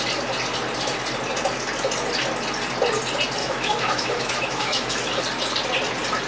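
Steady trickling water, with many small quick drips and splashes.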